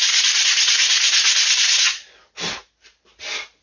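Sandpaper rubbed quickly back and forth over a disc brake pad's friction face to scuff it, at about eight strokes a second; the sanding stops about two seconds in. Two short puffs of hiss follow.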